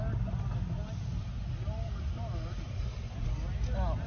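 Steady low rumble of a moving car heard from inside the cabin, with quiet talking over it.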